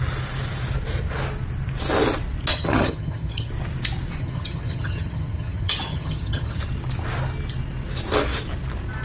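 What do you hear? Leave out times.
Close-up eating sounds of a person chewing noodles, with a few short louder bursts spread through and small clicks in between, over a steady low hum.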